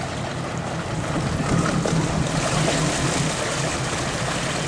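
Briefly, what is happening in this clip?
Engine of a Downeast Northern Bay 36 flybridge cruiser running at low speed as the boat moves off across the harbour, a steady low hum over water noise.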